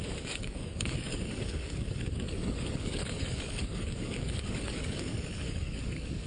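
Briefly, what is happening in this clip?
Wind rushing over the microphone of a mountain biker's camera during a fast descent of a dirt trail, with a steady low rumble from the tyres and a few sharp clacks as the bike goes over bumps.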